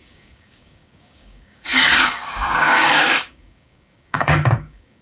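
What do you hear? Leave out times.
Hands rubbing and scrunching hair foam through curly hair.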